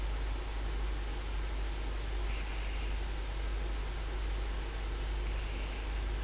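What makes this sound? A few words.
mouse click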